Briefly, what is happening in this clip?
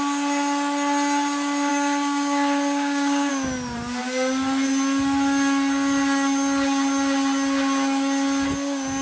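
Electric palm sander running steadily with a buzzing hum as it sands rust and flaking paint off a washing machine's sheet-steel frame.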